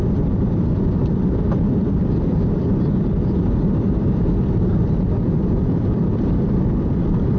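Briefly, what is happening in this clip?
Steady, loud cabin rumble of an Airbus A340-600's four Rolls-Royce Trent 500 engines at takeoff thrust, mixed with the rumble of the wheels rolling down the runway, heard inside the cabin. It is a long takeoff roll at maximum takeoff weight.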